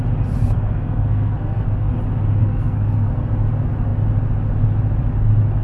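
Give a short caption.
Dodge Challenger Widebody's V8 cruising at steady highway speed, heard inside the cabin as a low, even drone with tyre and road noise.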